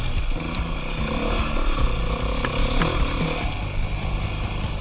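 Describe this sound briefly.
Beta four-stroke enduro dirt bike engine running and revving up and down on a rough trail.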